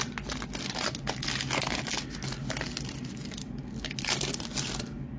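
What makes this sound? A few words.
foil wrapper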